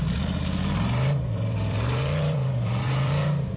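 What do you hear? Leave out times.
Rock-crawler engines revving in surges under load while climbing a rock ledge, the pitch swinging up and down again and again.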